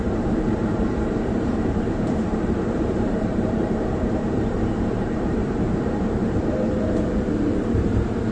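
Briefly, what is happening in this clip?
Tram running between stops, heard from inside: a steady low rumble of wheels on rail, with a faint motor whine that glides up and down in pitch a few times.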